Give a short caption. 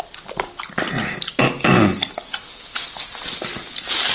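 Close-miked eating sounds: a person chewing and smacking on food.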